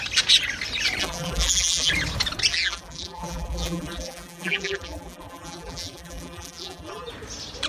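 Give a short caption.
A flock of budgerigars chattering and chirping, many short calls overlapping.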